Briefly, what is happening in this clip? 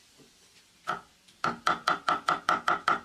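Cleaver chopping spring onions on a thick wooden chopping block.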